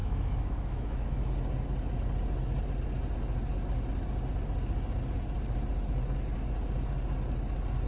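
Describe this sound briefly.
Steady low rumble of a semi-truck's diesel engine idling, heard inside the cab.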